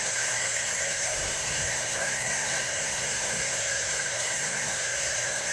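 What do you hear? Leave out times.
Steady rushing hiss of water moving in an aquarium during a water change.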